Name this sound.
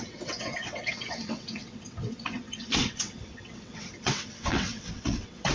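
kitchen tap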